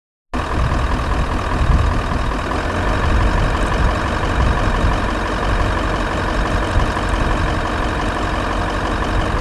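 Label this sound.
car engine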